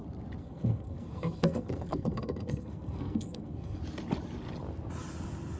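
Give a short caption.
Clothing rubbing against a body-worn camera, with scattered sharp clicks and knocks of gear being handled on a plastic kayak.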